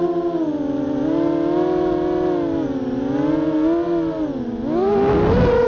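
Mini FPV racing quadcopter's brushless motors (MN1806 2300kv) and 5-inch propellers whining, heard through the onboard microphone, the pitch sliding up and down with throttle. Near the end the pitch dips, then climbs sharply with a loud rush of noise as the throttle is pushed up.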